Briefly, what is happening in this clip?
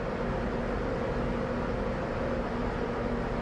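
Steady shipboard machinery hum.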